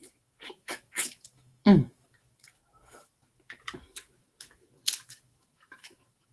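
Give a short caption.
Snow crab leg shells cracking and being peeled apart by hand, mixed with close-up wet chewing of crab meat: irregular short, sharp crackles and clicks.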